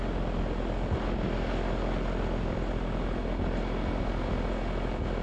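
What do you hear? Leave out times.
Outdoor central air-conditioner condensers running with a steady low hum.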